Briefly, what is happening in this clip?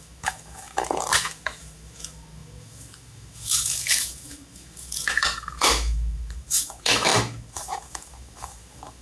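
Hard plastic cases being handled and opened: scattered clicks and taps of the plastic.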